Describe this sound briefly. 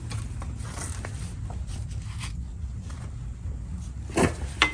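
Gloved hands handling a rear brake rotor fitted over its drum-in-hat parking brake: light rubbing and scraping.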